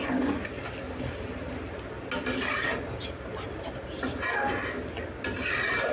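Metal spatula stirring duck curry in a metal pot, scraping across the bottom of the pot in about four separate strokes.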